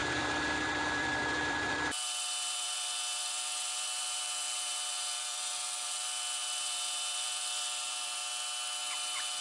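Mill-drill spindle running steadily, turning a boring head that bores a precise hole in a steel lead-screw mount. About one and a half seconds in, the sound changes abruptly to a thinner, steady whine of several held tones.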